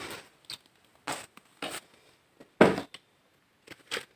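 About six brief, faint handling rustles, the loudest a little before three seconds in.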